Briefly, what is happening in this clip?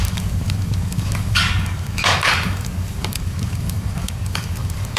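Wood fire crackling in a fireplace over a steady low rumble of flames, with scattered small ticks and about six sharp pops.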